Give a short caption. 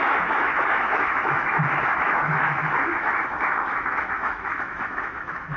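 Audience applauding steadily.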